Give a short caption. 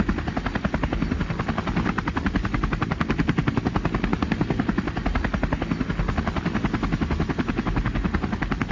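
Multirotor drone's propellers and motors running steadily in flight: a dense, even buzz with a rapid beat.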